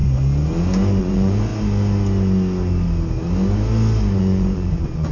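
Ford Fiesta petrol engine running with Coca-Cola in the crankcase in place of motor oil. It is held on the throttle: revs rise about half a second in, then hold up with several brief dips and recoveries, making strange sounds.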